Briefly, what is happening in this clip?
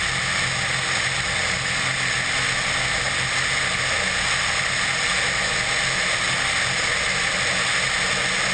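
BD-4 homebuilt light aircraft's piston engine and propeller running steadily at high power through the takeoff roll, liftoff and climb, mixed with a constant rush of air over the wing-mounted camera.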